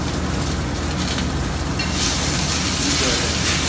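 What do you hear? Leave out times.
Ribeye steak sizzling in a hot skillet of rendered beef fat.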